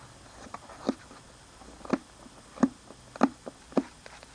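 Five dull knocks of a hand on the plastic body of an electric lawnmower, picked up through the housing the camera is mounted on. The first two are about a second apart, and the rest come faster.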